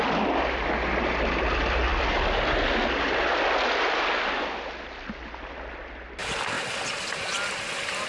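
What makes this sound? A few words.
rushing noise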